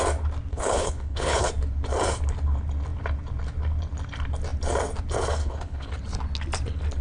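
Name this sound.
chewing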